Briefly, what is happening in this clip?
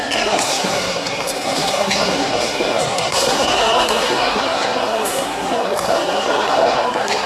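Badminton rallies on several courts: sharp racket hits on shuttlecocks every so often and short squeaks of court shoes on the floor, ringing in a large sports hall.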